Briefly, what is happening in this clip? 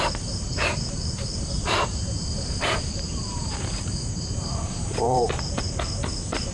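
Forest insects keep up a steady, high-pitched chorus. Over it come brushing and slapping sounds against clothing and skin as ants are knocked off.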